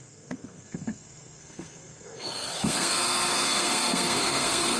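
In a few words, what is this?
cordless drill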